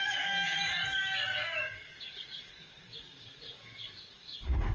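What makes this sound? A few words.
rooster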